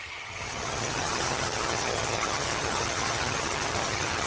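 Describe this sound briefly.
Shallow creek flowing over rocks, a steady rush of water.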